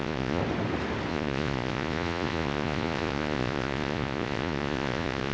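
Steady rushing noise of wind and water aboard a moving pontoon boat, even throughout with no sudden sounds.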